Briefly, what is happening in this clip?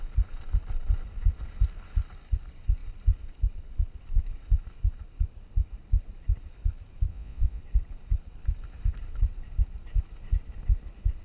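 Mountain bike ride heard through a rider-mounted action camera.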